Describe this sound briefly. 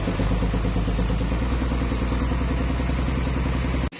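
Band sawmill machinery running steadily.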